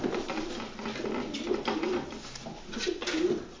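Racing pigeons cooing continuously, their low warbling calls overlapping one another.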